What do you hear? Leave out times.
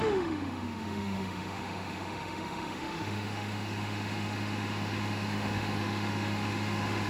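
Mack MR garbage truck's diesel engine running at idle, with a couple of short revs early on.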